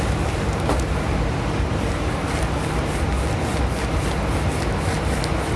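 Steady blower and airflow noise of a biological safety cabinet: a constant low hum under an even rush of air, with a faint click about a second in.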